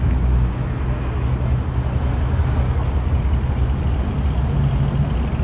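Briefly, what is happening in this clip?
Background voices and street noise.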